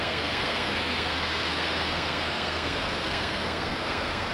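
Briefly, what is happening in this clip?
Ocean surf breaking and washing up on a sandy beach.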